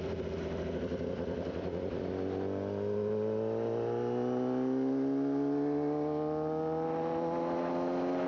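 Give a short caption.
Kawasaki ZX-10R's inline-four engine pulling away.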